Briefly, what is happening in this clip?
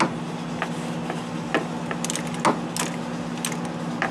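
Irregular sharp clicks and clinks of a wrench and fitting as a motorcycle brake-line fitting is tightened, over a steady low electrical hum.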